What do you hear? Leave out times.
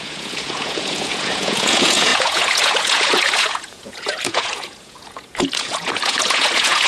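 River water being poured and sloshed while washing gravel for gold.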